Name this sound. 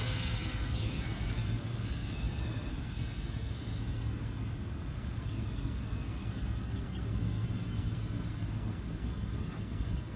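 ducted fan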